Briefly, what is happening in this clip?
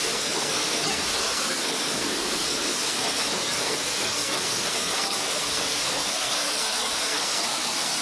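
Pressure washer lance spraying a steady jet of water over a car's engine bay, rinsing it down: a constant hiss of spray with water splashing off the engine.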